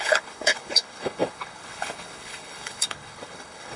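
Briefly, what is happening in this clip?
Scattered metal clinks and knocks from the Allis Chalmers 310 lawn tractor's steering-column parts being handled during teardown, the long steering shaft among them.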